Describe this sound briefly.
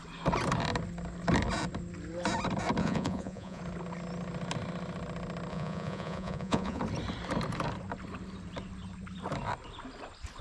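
A small boat motor running with a steady hum.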